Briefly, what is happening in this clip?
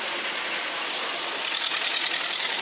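Steady street traffic noise.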